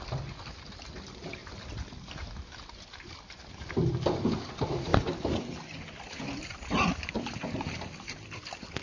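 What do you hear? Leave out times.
A herd of wild boar feeding at close range.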